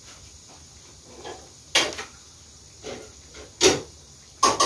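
Hot oil popping in a pan as breaded kabocha croquettes deep-fry: about six sharp, irregular pops, the loudest about four seconds in, with a close pair just after.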